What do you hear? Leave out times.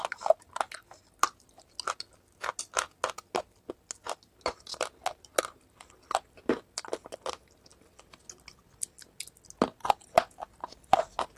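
Close-miked crunching and chewing of dry edible clay pieces dipped in a creamy clay paste. Crisp crunches come in quick runs, with a few short pauses between bites.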